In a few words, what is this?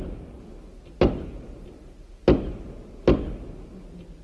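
fireworks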